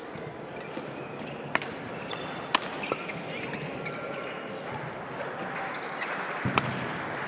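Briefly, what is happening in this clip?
Badminton rally: rackets striking the shuttlecock, a few sharp cracks at uneven spacing over the steady noise of the sports hall.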